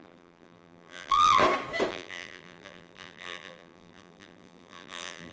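A young woman's voice breaking into one loud, high-pitched anguished cry about a second in, then sobbing in short broken gasps.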